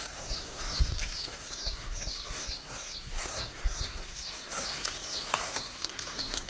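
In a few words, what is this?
bird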